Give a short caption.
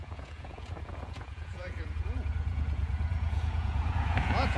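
Yamaha Super Ténéré parallel-twin motorcycle engine running as the bike is ridden.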